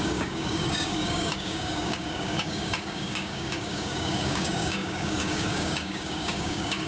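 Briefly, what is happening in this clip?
Steel spatula chopping and scraping vegetables on a large flat iron tawa, making repeated irregular metallic clanks over a steady low rumble.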